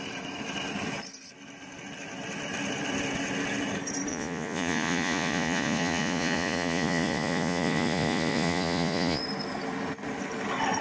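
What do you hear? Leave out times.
Bench metal lathe of the WM210V / YZ-210D type drilling into a small part held in its chuck with a twist drill in the tailstock: a steady motor and spindle whine mixed with the cutting noise of the drill.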